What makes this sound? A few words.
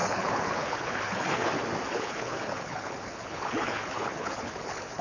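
wind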